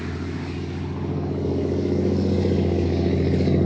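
Aircraft engines running with a steady, even-pitched hum that grows slowly louder.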